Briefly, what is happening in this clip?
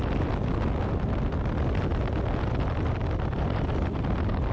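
Motorcycle engine running while riding.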